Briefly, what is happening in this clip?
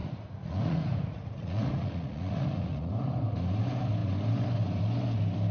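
The Raminator monster truck's big supercharged Hemi V8 idling with a pulsing, uneven lope.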